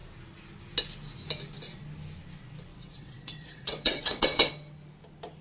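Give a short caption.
Small stainless-steel tea strainer clinking and scraping against steel pots while skimming milk solids off chilled milk: two light clinks.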